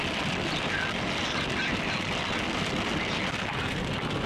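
Steady rushing noise inside a car driving through heavy rain: rain hitting the windows and body, tyres on the wet road, and wind.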